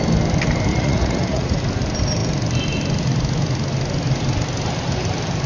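A steady low mechanical rumble, like a motor running, with a few faint, short high squeaks.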